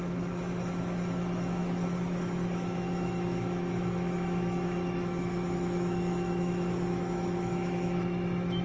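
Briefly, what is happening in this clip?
Mori Seiki NH4000 DCG horizontal machining centre running under power: a steady mechanical hum with a strong low tone and its overtones.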